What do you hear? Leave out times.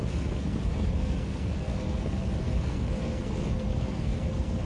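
Steady road drone inside a truck cab at highway speed in the rain: low engine and tyre rumble with the hiss of tyres on the wet road, and a faint steady whine above it.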